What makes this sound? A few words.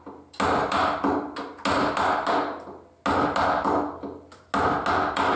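mallet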